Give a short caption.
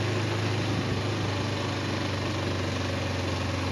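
Kawasaki EN 500 parallel-twin motorcycle engine running under way, with road and wind noise.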